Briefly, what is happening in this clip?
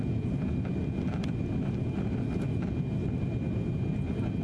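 Airbus A340-600 cabin noise heard from a window seat by the wing on descent: a steady, dense low rumble of airflow and its four jet engines, with a faint steady high whine over it.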